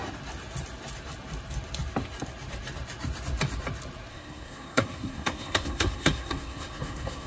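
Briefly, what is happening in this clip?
Vegan mock duck frying in oil in a pan on low heat.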